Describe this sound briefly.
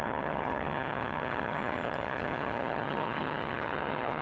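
Boeing 747-400's four Pratt & Whitney PW4056 turbofans on landing approach.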